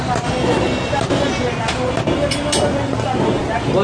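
Butcher's blade chopping on a wooden tree-stump block, giving about six sharp, irregularly spaced knocks, the loudest in the first half, with voices around.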